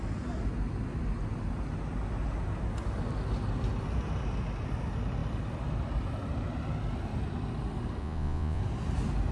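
Steady low outdoor rumble with an even, unbroken level and no distinct events.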